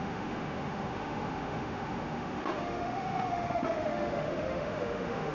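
Tennis ball struck by a racket twice, about a second apart, the first sharp and the louder. Under the hits, steady outdoor background noise and a faint whine that slides slowly down in pitch over the last few seconds.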